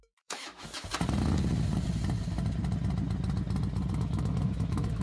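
Motorcycle engine running with a deep, steady note that starts abruptly about a second in, after a few short clicks.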